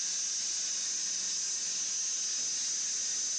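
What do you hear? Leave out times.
CNC plasma torch cutting steel plate, a loud steady high-pitched hiss.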